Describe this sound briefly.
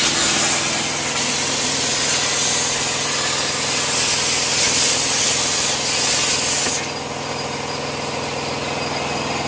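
Plasma cutter cutting a circle out of steel plate: a continuous harsh hiss of the arc and air jet over a steady hum.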